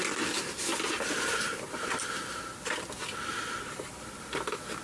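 Thin clear plastic blister tray crinkling and clicking as it is handled and lifted out of a foam-lined box: faint, scattered clicks and rustles.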